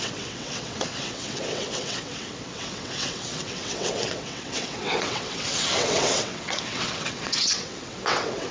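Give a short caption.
Crochet hook and yarn worked through single crochet stitches: soft rustling and scraping picked up close on a clip-on microphone.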